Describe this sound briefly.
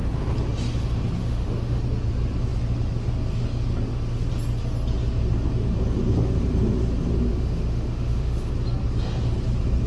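Steady low rumble of a CPTM series 8500 electric train heard from inside the car as it runs along the line, with a faint steady tone and a few light clicks.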